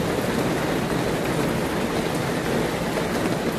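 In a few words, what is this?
rain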